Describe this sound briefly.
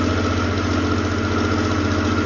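Benchtop milling machine (Sieg X2.7L) running steadily under cut, with a low motor hum, while counterboring holes in a steel block.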